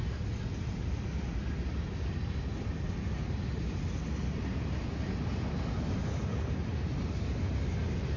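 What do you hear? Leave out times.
Freight train cars rolling past.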